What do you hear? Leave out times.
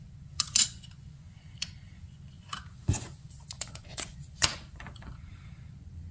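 Scattered sharp clicks and taps of metal parts handled as a folding knife is set into a KME sharpener's clamp.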